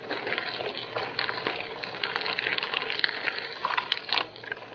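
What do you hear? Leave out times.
Bicycle tyres crunching and crackling over a loose gravel road, with many small clicks of stones.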